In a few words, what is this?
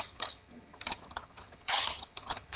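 plastic film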